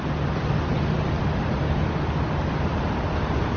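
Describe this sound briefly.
Steady outdoor harbour ambience: a low mechanical hum under a constant rush of wind noise.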